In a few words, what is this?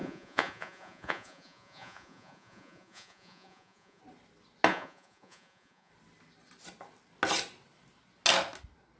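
knife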